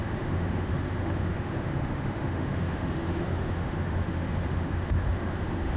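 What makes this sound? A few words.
background noise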